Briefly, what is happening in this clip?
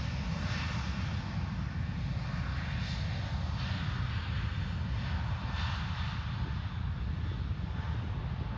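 Airbus A321 jet engines spooling up to takeoff thrust.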